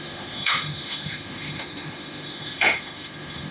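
Steel spatula clicking against the dosa pan and plate as a cooked dosa is lifted off and laid on the plate: a sharp click about half a second in, another about two and a half seconds in, and a short clatter near the end.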